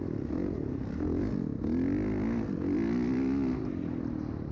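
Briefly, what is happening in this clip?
Dirt bike engine running as it is ridden, its revs repeatedly climbing and dropping with throttle and gear changes, along with some rattling.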